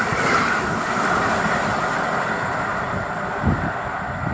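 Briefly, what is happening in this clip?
A passenger train's last coaches rush past over snow-covered track, and the rolling rumble fades steadily as the train draws away.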